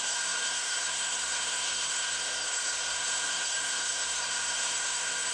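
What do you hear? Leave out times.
DeWalt router on a Lowrider2 CNC spinning a 1/8" upcut bit through 1/4" aluminium plate, a steady high whine with cutting hiss.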